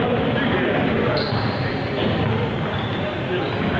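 Voices of people chattering in a gym, with a few basketballs bouncing on the hardwood court.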